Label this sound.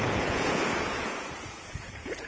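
ocean waves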